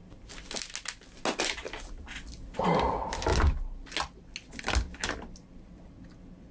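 Cooked giant crayfish shell being cracked and pulled apart by gloved hands: irregular snaps, cracks and crinkling as the tail meat tears out of the shell, loudest about one and a half and three and a half seconds in.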